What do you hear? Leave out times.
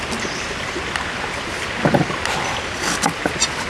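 A large knife striking a round wooden chopping board as a root is peeled and sliced: scattered sharp knocks, some in quick clusters, over a steady background hiss.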